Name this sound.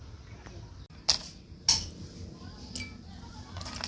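rooster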